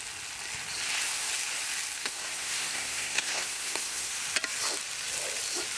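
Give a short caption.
Vegetables sizzling in hot oil in a wok over a wood fire: a steady frying hiss broken by a few sharp clicks.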